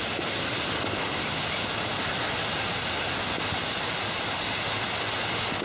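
Steady outdoor hiss of wind and rustling reeds, with a few faint ticks and a small cluster of them near the end from fingers handling the fishing hook and bait close to the microphone.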